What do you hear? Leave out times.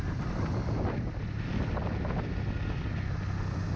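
Motorcycle riding along, its engine running steadily under heavy wind noise on the microphone.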